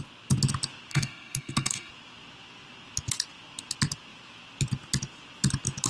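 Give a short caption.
Typing on a computer keyboard: irregular key clicks in short runs.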